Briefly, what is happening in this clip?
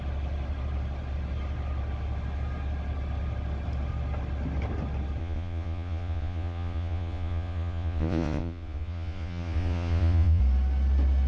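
Garbage truck diesel engines.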